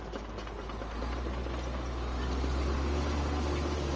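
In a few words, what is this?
bulldozer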